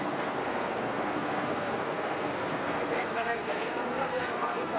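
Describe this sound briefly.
Processing machinery in a plant running steadily: a continuous noise with faint steady hum tones.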